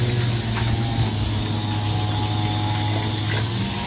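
Water running steadily from a tap or hose, with a steady low hum underneath that drops away about three and a half seconds in.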